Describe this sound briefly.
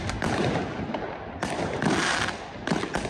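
Weco Mythos 25-shot, 25 mm consumer firework battery firing.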